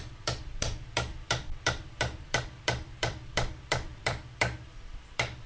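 Steady hammer blows on the end of a carved wooden table leg, driving it into its socket in a wooden stump table top. There are about three sharp strikes a second, with a short pause about five seconds in.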